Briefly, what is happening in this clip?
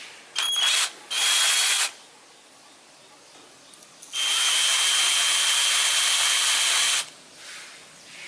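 Hilda 16.8 V cordless drill's brushed 550 motor run in short trigger bursts.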